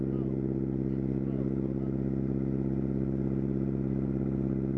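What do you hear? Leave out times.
The UC3 Nautilus submarine's engine running steadily at one even pitch while under way.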